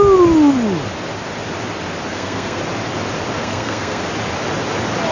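Rushing whitewater of a class 5 rapid: a steady, even noise of churning, falling water.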